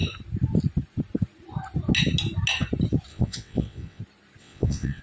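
Close-up chewing and mouth sounds of a person eating, a rapid run of soft low thumps, with a metal spoon clinking and scraping on a ceramic plate a few times.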